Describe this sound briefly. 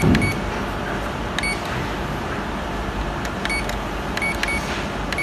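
Ricoh C430/C435DN colour laser printer's control panel giving short high beeps, one for each key press, irregularly and sometimes in quick pairs, as the menus are stepped through.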